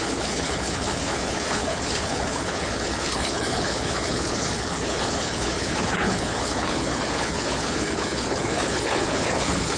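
Steady rush of sea water churning along a moving boat's hull, with one sharp knock about six seconds in and a few fainter ones.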